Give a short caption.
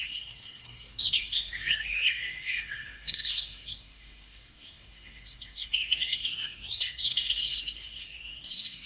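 Songbirds singing: a run of varied warbling phrases with quick whistles, trills and rising and falling notes, coming in bursts with short pauses between them.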